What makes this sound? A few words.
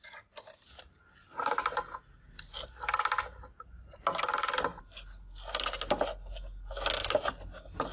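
ratchet wrench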